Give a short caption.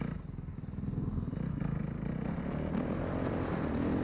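Kawasaki KX450 dirt bike's four-stroke single-cylinder engine under hard riding, its pitch rising and falling over and over as the throttle is opened and shut and the gears change.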